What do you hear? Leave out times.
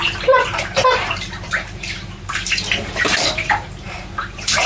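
Bath water sloshing and splashing as a child shifts about in a filled bathtub.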